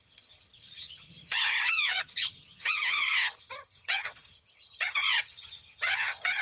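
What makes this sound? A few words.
parrot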